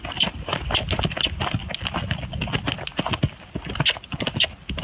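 Horse's hooves striking dry, stony dirt at a trot: an uneven run of thuds.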